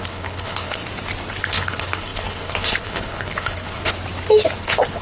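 Cat eating wet food from a small ceramic dish: quick, irregular wet licking and chewing clicks.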